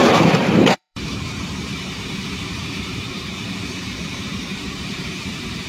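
A loud noisy rush that cuts off suddenly about a second in, then a steady faint hum of distant city traffic.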